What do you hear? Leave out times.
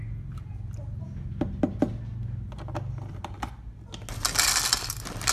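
Plastic cereal bag crinkling as chocolate cereal is poured from it into a ceramic bowl.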